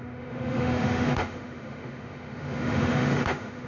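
Excavator engine running with a steady hum, its sound swelling and easing about every two seconds, and a sharp knock at the end of each swell, twice.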